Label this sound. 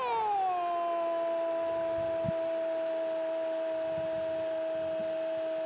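commentator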